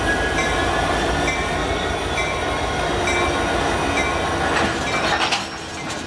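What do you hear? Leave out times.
Norfolk Southern diesel locomotives, led by an EMD SD60, rumbling past at low speed.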